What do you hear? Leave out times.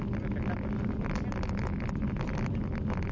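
Mountain bike riding up a gravel track, heard through the camera mounted on it: a steady rumble of tyres on gravel and wind on the microphone, with many small clicks and rattles from the stones and the bike.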